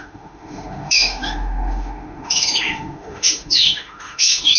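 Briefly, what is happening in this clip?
A flock of Fischer's lovebirds calling.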